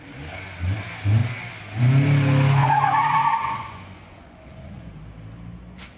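Honda Accord with a swapped-in K24A2 2.4-litre four-cylinder engine, blipped twice and then accelerating hard from a standstill, its note climbing for about two seconds with a short tyre squeal, then fading as the car pulls away.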